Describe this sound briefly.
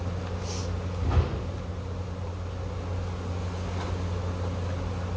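Steady drone of a large honey bee swarm buzzing in the air around the comb.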